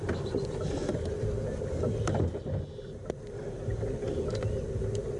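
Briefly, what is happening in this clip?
A boat motor hums steadily over a low wind rumble on the microphone. Scattered clicks and knocks come from hands handling a towel-wrapped fish and a plastic cull tag.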